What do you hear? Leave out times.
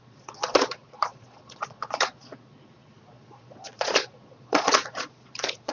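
Small plastic makeup containers clicking and clattering in irregular bursts as they are rummaged through by hand, in search of a lip gloss.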